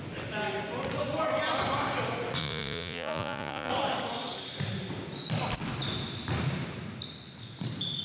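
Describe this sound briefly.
A basketball bouncing on a gym's hardwood floor, with players shouting and short high sneaker squeaks on the court, all echoing in a large gymnasium.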